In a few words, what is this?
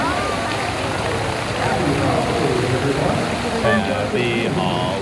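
crowd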